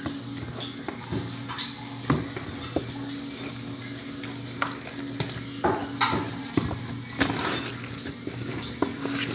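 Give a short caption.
Irregular clatter of knocks and clinks over a steady low hum.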